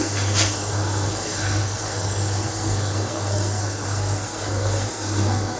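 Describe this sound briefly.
Ring doughnuts frying in hot oil in a pan.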